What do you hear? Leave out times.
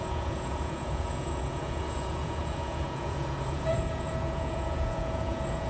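Sikorsky S-64 Air-Crane helicopter's twin turboshaft engines and rotor running on the ground with a steady turbine whine.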